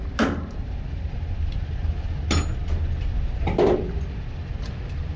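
Sharp metal-on-metal clinks as a lathe's jawed chuck is handled and worked on by hand: four separate strikes, each with a short ring, the last and loudest near four seconds in, over a steady low hum.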